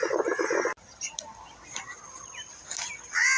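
A crow calls one loud, harsh caw about three seconds in. Before it, a stretch of busy chattering cuts off abruptly about half a second in.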